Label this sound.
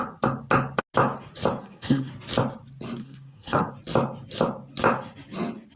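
knife chopping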